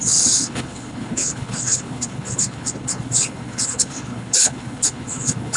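Black marker writing on paper: a faint series of short scratchy strokes, with the loudest one about a second before the end.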